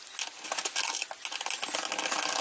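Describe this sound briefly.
Screwdriver working small steel screws out of an aluminium avionics case, with a steady run of irregular metal clicks and scrapes, and loose screws clinking as they drop into a metal tray.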